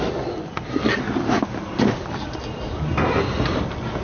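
Handling noise from wiring being moved by hand under a pickup's dashboard: soft rustles and small clicks, with one sharp click about two seconds in.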